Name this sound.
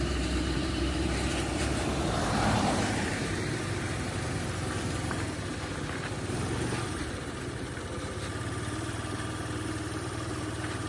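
vehicle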